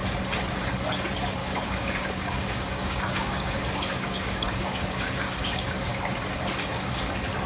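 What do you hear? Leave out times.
Water steadily trickling and dripping, with faint scattered drips and a low steady hum underneath.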